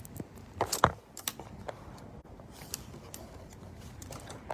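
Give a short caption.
Handling noise of a phone being set up and propped to record: scattered clicks, taps and knocks as it is gripped and placed on the table.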